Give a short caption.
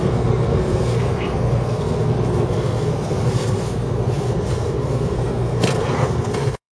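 Steady low rumble of a Taiwan High Speed Rail 700T train running at speed, heard inside the passenger car.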